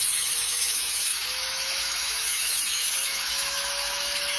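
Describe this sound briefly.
Handheld angle grinder cutting a metal bar: a steady whine with a bright, hissing grind from the abrasive disc, its pitch sagging slightly under load.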